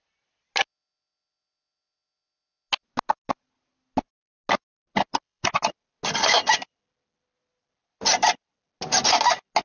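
Handling noise of locking C-clamps and plywood panels: scattered sharp clicks and knocks, then several short scraping rustles about half a second long, with silence between.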